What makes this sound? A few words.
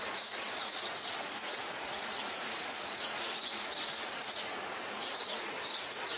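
birds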